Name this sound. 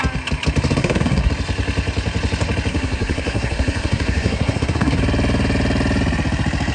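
motorcycle engine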